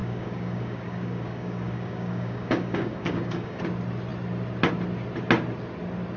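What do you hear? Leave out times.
Steady electric hum of an ice-roll machine's refrigeration unit under its steel cold plate.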